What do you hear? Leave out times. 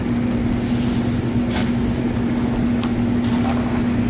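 Steady motor hum of a running electric box fan over a low noise bed, with a few faint crackles from the wood fire under meat grilling on the grate.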